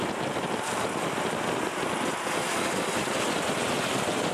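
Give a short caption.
Several motorcycle engines running at riding speed, with wind buffeting the microphone of the camera on a moving motorcycle; a steady, loud noise throughout.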